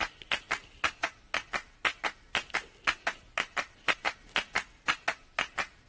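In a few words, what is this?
clapping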